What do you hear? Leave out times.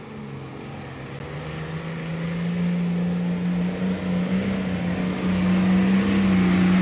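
A 4WD's engine revved up and held at high revs under hard load on a muddy clay climb, with a rising rush of wheels spinning and throwing mud that grows louder through the attempt.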